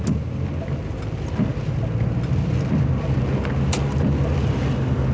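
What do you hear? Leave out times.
Inside a 1985 Cadillac Cimarron driving in heavy rain: a steady low engine and road rumble, with scattered clicks of rain and the wipers on the windshield.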